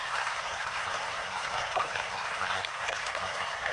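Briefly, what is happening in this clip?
Shallow stream running over stones, a steady rushing splash, with short high bird chirps now and then.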